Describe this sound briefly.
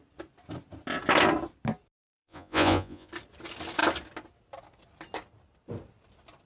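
Handling noises of a hard plastic cordless-drill battery pack and small tools on a workbench: scattered clicks and light knocks.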